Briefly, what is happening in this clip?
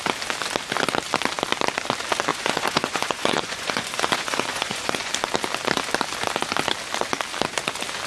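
Steady rain falling, a dense, even patter of individual drops.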